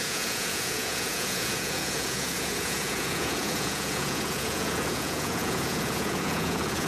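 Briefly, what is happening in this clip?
Sikorsky Seahawk helicopter running on the ground: the high whine of its twin turboshaft engines.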